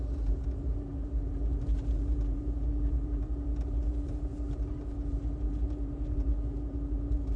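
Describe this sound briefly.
Car driving along a road, heard from inside the cabin: a steady low rumble of engine and tyres.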